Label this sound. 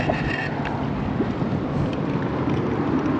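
fishing reel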